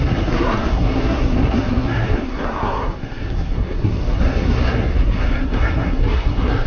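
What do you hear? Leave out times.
Mountain bike riding fast down a dirt singletrack: wind rushing over the microphone, tyres rolling on gravelly dirt, and a few sharp knocks and rattles from the bike over bumps.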